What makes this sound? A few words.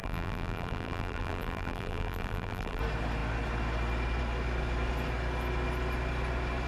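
tractor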